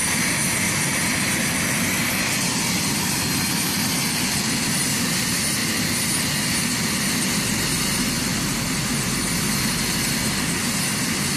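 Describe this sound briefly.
Helicopter running on the ground nearby, its engine and rotors making a loud, steady noise that holds even throughout.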